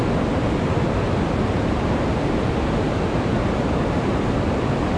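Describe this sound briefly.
Steady rush of whitewater: a river pouring over a low dam spillway and churning through rocky rapids.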